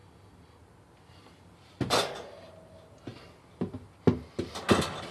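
Knocks and bumps against wooden boards: one loud knock about one and a half seconds in with a short ring after it, then a quick run of sharper knocks and clicks through the rest.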